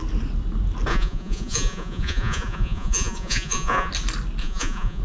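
Eating utensils clinking and scraping against a bowl while instant noodles are eaten: a scatter of light clicks, with a few brief ringing clinks near the middle.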